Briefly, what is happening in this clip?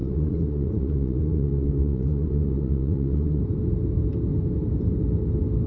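Steady cabin noise heard from a seat over the wing of an Airbus A321 in flight on descent: the rush of air along the fuselage and the drone of its CFM56 engines, with a constant steady hum.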